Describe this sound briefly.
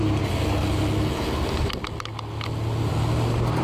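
City street traffic, a steady low engine rumble from nearby cars, heard from a moving bicycle.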